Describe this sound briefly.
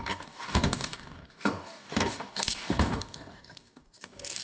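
Metal parts of an industrial light fixture clattering and clinking as it is taken apart by hand.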